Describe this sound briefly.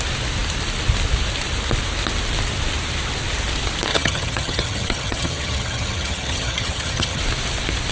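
Steady rain falling on an umbrella overhead and on the leaves and pavement around, a constant hiss dotted with irregular sharp taps of larger drops striking the umbrella.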